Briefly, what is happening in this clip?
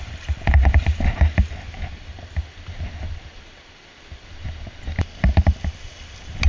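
Fast river current rushing over whitewater.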